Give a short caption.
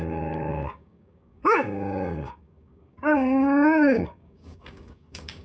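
Husky vocalizing.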